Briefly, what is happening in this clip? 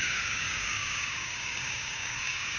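Wind rushing over the camera microphone as a parachutist flies a ram-air canopy down to land, with a whistle that slides up and down in pitch.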